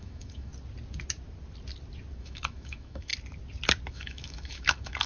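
Slightly sticky Play-Doh hydrogel water slime with shell sequins, pressed and stretched by hand, making wet clicks and pops. The clicks are sparse at first and come thick and fast from about one and a half seconds in, with the sharpest pops about three and a half and four and a half seconds in.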